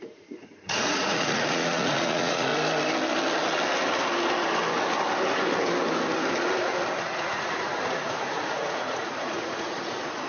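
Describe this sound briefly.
Tri-ang model train running on its track: the locomotive's small electric motor whirrs and the wheels clatter over the rails, with a low pitch that sways up and down.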